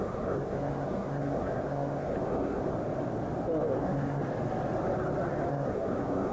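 Steady, fairly loud background noise with no rhythm, with a faint distant voice briefly audible about three and a half seconds in.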